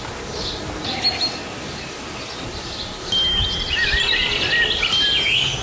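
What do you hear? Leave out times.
Small birds chirping and whistling over faint outdoor background noise.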